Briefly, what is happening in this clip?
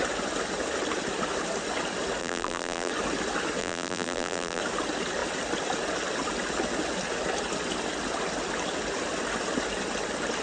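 Steady rush of flowing water, as of a small stream, running evenly with no change.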